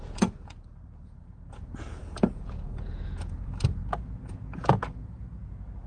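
Wrench clicking as it snugs down the oil filter housing cap: a handful of sharp clicks at uneven spacing over a low steady hum.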